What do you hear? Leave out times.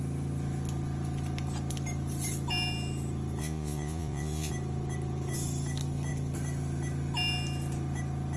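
Steady low machine hum with a faint quick series of high beeps, and occasional short plastic clicks and rustles as a drip set is fitted to an IV fluid bag and its line primed.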